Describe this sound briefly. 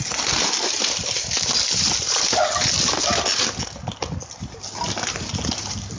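Bicycle riding over a leafy dirt trail: rustling and clatter of the tyres over leaves and twigs and the bike rattling, with many quick clicks and knocks.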